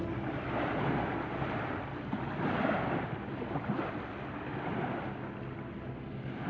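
Sea waves washing, a rushing hiss that swells and ebbs about every two seconds.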